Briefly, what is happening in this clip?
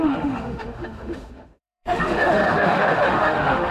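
A crowd of people laughing and chattering all at once, with no single voice standing out.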